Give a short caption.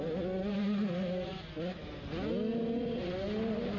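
85cc two-stroke motocross bike engine under hard throttle.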